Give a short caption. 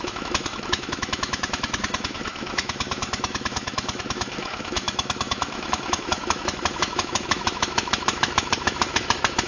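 Standard Monarch garden tractor's single-cylinder air-cooled engine running on a cold start.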